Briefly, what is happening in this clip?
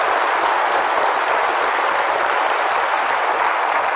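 Large audience applauding, a dense steady clapping that holds at one level throughout.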